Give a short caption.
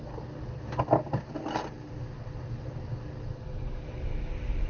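Steady low background rumble with a faint constant hum.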